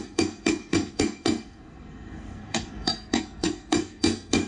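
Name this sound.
hammer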